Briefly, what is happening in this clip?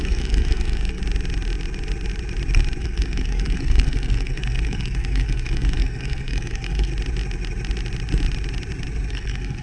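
Car engine and road noise heard from inside the cabin while driving.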